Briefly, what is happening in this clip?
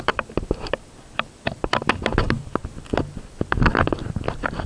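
Handling noise on an action camera: irregular scraping and rubbing against its microphone, with many sharp clicks and knocks as it is handled and carried.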